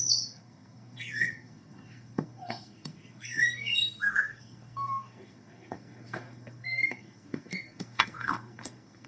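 Young African grey parrot making a series of short chirps and whistles, some sliding in pitch, with a few brief clicks in between.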